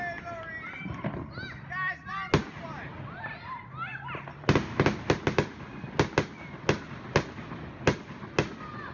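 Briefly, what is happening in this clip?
Consumer aerial fireworks bursting overhead.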